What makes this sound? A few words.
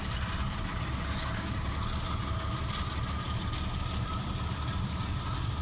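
train horn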